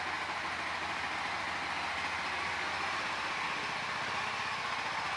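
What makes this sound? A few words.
motorcycle engine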